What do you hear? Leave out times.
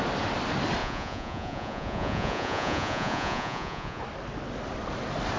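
Small waves washing up on a sandy beach and drawing back.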